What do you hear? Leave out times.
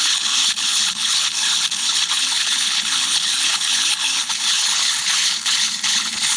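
Handheld laser cleaner ablating burnt-on carbon from the bottom of a pressure cooker.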